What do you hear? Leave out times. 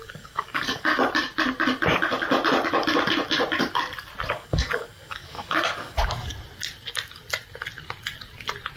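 Small black-and-tan spaniel chewing and crunching small pieces of dry food picked off the carpet.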